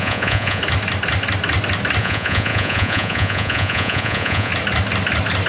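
Tractor engine idling steadily, with a regular pulsing beat.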